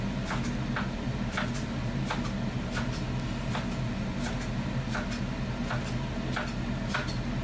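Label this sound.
spatula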